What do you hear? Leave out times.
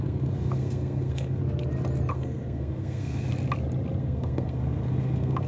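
Engine droning steadily with a low hum, with scattered faint clicks over it.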